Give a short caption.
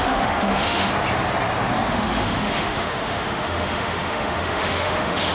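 Monk parakeets giving a run of short calls.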